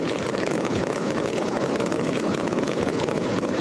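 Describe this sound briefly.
Many consumer fireworks cakes firing at once in a continuous barrage: an unbroken rumble of launches and bursts with a constant scatter of sharp cracks and pops.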